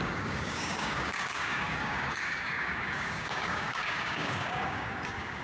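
Ice hockey play: skates scraping on the ice, with several sharp clacks of sticks and puck scattered through.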